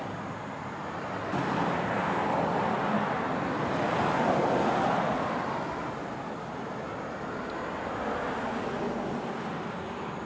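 Road traffic going by: the tyre and engine noise of passing cars swells and fades, with the loudest passes about one and a half and three and a half seconds in.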